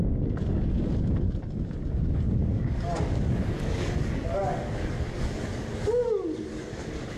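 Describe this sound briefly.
Wind buffeting a helmet-mounted camera and a mountain bike rattling down a rocky trail at speed.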